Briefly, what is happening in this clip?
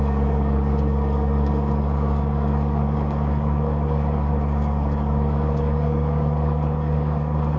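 Ford Fiesta HFHV rally car's engine idling steadily, heard from inside the cabin, its pitch holding level throughout.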